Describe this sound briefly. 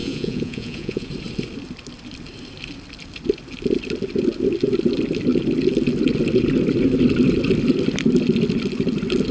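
Scuba diver breathing through a regulator, heard underwater: long bubbling rumbles of exhaled air alternate with short hisses of inhalation, about three breaths. Scattered sharp clicks run through it.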